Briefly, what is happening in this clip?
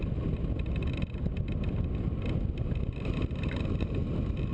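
Wind rushing over a microphone mounted on a hang glider in flight, a loud, steady low rumble with gusty buffeting.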